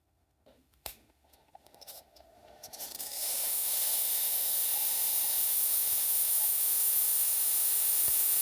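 Tiny electrolysis-fed hydrogen-oxygen rocket engine with a 1.5 mm throat firing. There is one sharp click about a second in, then a hiss that builds over about a second and holds steady and loud as the engine burns with stable combustion.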